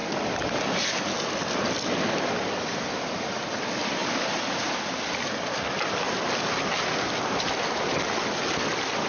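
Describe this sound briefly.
Small sea waves breaking and washing in over a pebble-and-rock shore.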